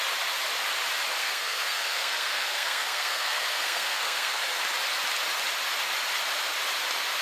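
Storm-swollen river in flood, its brown floodwater rushing over rapids in a steady, unbroken wash of turbulent water.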